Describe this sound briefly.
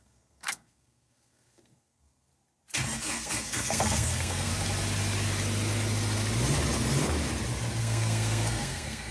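A screwdriver banging hard on a Jeep YJ Wrangler's engine computer (ECM), a quick run of sharp knocks.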